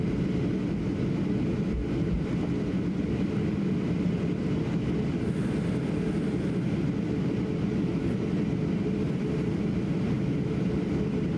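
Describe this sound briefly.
Steady cabin noise of a Boeing 737-800 taxiing on its CFM56-7B jet engines.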